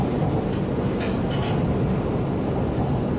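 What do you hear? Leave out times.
Shanghai Metro Line 9 train running at speed, heard from inside the carriage: a steady loud rumble of wheels on rail.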